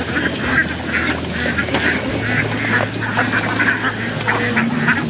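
A flock of domestic ducks quacking, a busy chatter of short calls repeated several times a second.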